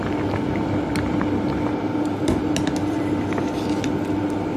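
Pot of rice boiling in spiced water, bubbling steadily over a steady low hum, with a few sharp clicks, the loudest about two and a half seconds in.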